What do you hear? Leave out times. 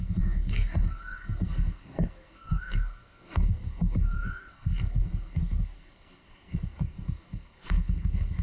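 Typing on a computer keyboard.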